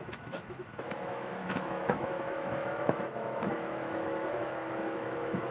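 A motor drones steadily from about half a second in, growing louder near the end, with scattered clicks and knocks of hand tools on wood.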